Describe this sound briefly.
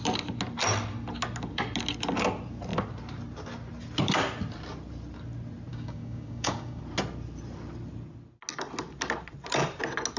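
Through-the-lock entry: a flat steel key tool clicking and scraping against the metal parts inside a mortise lock while the deadbolt and slam-latch are worked back. Irregular sharp clicks and clacks, some loud, with a low steady hum under the first part.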